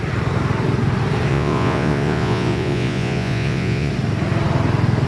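Steady low engine rumble that slowly grows louder, like a motor passing at a distance.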